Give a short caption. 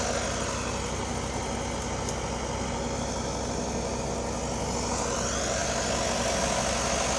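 A steady mechanical drone, like an engine running, holding a constant hum with a hiss over it throughout.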